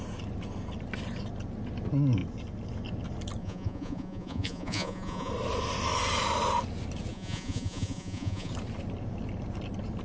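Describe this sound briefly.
Close-up mouth sounds of a man chewing a bite of wet burrito, soft wet smacks and small clicks over a steady low hum.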